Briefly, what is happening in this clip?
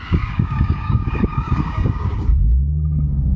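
2017 Nissan 370Z's V6 engine revving up and down in repeated pulls while its tyres skid and squeal through drifts, heard from inside the cabin.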